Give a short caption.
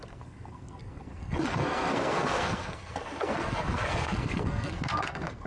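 A large Pacific halibut thrashing at the surface beside the boat, splashing the water hard.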